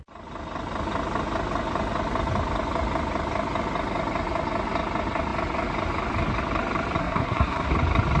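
Scania G320 truck's five-cylinder diesel engine idling steadily. It comes in after a brief break near the start.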